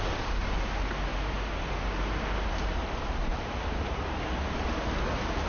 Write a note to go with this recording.
One of a series of sounds collected as part of an MA research project exploring phenomenological approaches to thinking about the aesthetics and stewardship of public space. Deptford Creek - a narrow, sheltered waterway; an inlet and offshoot of London's snaking River Thames - is one of the most biodiverse landscapes for its size in the city, and part of the dwindling 2% of Thames’ tidal river edges to remain natural and undeveloped – a crucial habitat for London’s at-risk wildlife.